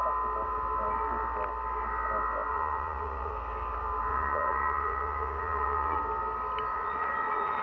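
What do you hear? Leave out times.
Wind-driven wire-and-disc sound-collecting instruments strung among trees, giving several steady droning tones layered together.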